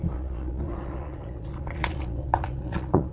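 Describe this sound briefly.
Silicone soap mold and soap bars being handled.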